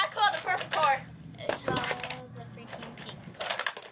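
Girls' voices, unworded and laughing, then a quick run of clicks and clatter from hard plastic toys being handled near the end.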